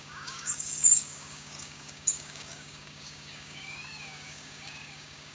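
Baby long-tailed macaque squealing: a long, shrill, very high-pitched cry about half a second in, then a shorter one, followed by faint chirping calls. A steady low hum sits underneath.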